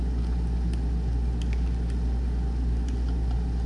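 Steady low-pitched hum with a background hiss, unchanging throughout, and a few faint clicks.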